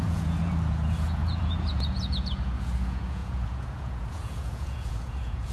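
A few quick, high bird chirps about two seconds in, over a steady low rumble.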